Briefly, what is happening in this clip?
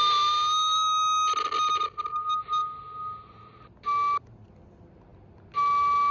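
A steady high whistling tone from a radio scanner's speaker as it picks up a keyed CB transceiver on 27.675 MHz. The tone comes and goes in about six abrupt bursts.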